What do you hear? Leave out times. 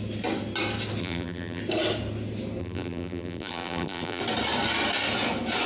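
Steel ladle scraping and knocking against a stainless steel saucepan while stirring heating milk over a low flame.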